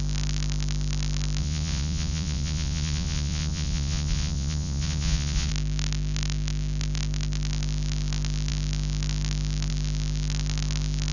Sound effects > Objects / House appliances
Electromagnetic Field Recording of USB Charger
Electromagnetic field recording of a USB Charger. #0:00 recording from the side #0:23 recording from the front Electromagnetic Field Capture: Electrovision Telephone Pickup Coil AR71814 Audio Recorder: Zoom H1essential
charger, coil, electric, electrical, electromagnetic, field, field-recording, magnetic, noise, pick-up, pickup, usb